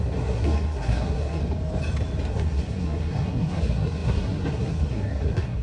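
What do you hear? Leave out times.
A train rolling past close by: a steady low rumble, with wheels clicking over the rail joints.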